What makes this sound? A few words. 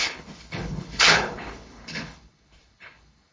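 person moving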